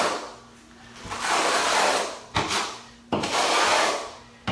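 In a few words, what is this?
trowel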